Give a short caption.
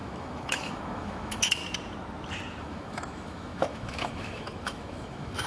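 Scattered metal clicks and light scraping as a spark plug socket on an extension is turned by hand, threading a new spark plug into the cylinder head.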